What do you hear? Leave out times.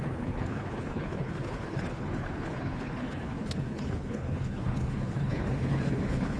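A car driving, heard from inside the cabin: engine and tyre-on-road noise throughout.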